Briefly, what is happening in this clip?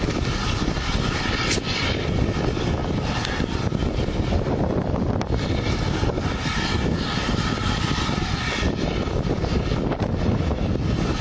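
Wind buffeting the camera's microphone: a loud, steady rumbling roar that covers the quieter sounds of the yard.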